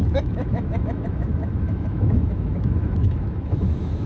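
Steady low road and engine rumble inside a car's cabin at highway speed, with a short soft laugh in the first second or so.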